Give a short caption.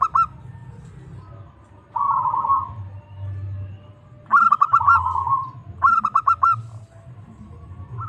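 Zebra dove (perkutut) cooing.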